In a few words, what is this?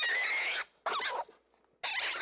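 animal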